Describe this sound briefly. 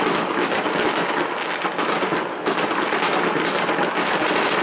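Fireworks display going off in a dense, continuous barrage: many sharp bangs in quick succession from bursting aerial shells, with no let-up.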